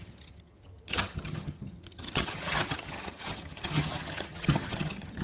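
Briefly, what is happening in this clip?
Hands handling plastic pens and cat-shaped hand fans over a cardboard box: irregular sharp clicks and taps as the items knock together.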